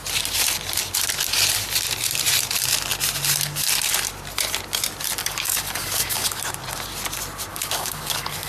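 Paper rustling and crinkling as hands handle journal pages, cards and tracing paper, with scattered small clicks as a metal clip is worked on and off, over a faint low hum.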